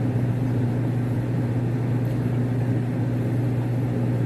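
A steady low machine hum, constant and unchanging, like a room appliance or fan running.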